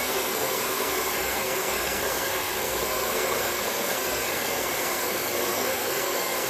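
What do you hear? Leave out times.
Handheld hair dryer blowing steadily at an even level while hair is being blow-dried.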